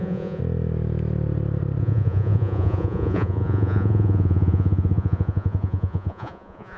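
Honda CBR125R's single-cylinder four-stroke engine dropping steadily in pitch as the bike slows in gear, lugging down into separate slow firing beats and then stalling about six seconds in. With the clutch cable snapped, the engine cannot be disengaged, so it stalls as the bike comes to a stop. A short clunk comes near the end.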